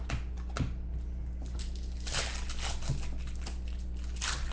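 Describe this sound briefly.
Clear plastic wrapper and a foil trading-card pack crinkling and tearing in the hands as the pack is opened.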